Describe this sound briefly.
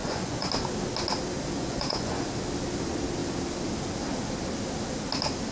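Computer mouse clicks: about seven short, sharp clicks, spaced unevenly, over a near-silent background.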